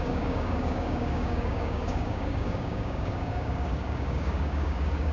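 Steady drone of a ship's engine-room machinery running, mostly a low rumble with a few faint steady tones above it.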